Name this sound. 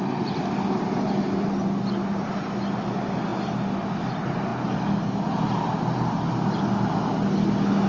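vehicle engine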